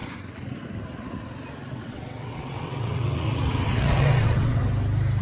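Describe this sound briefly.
A motor vehicle passing close by on the street.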